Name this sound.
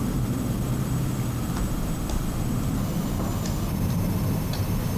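wire handling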